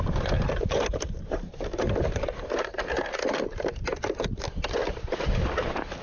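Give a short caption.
Close handling noise: a jacket rustling and a round ice-fishing tip-up scraping and clicking as it is picked up from the ice. The noise is loud and uneven, broken by many short knocks.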